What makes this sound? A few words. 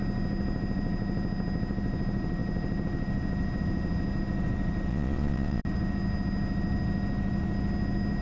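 helicopter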